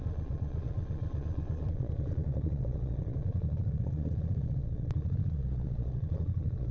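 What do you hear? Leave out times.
Triumph Bonneville T100's 900 cc parallel-twin engine running at low revs in a low gear, a steady low pulsing, as the bike crawls over rough rocky gravel. A few sharp clicks are heard over it.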